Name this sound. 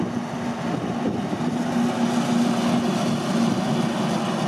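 diesel locomotive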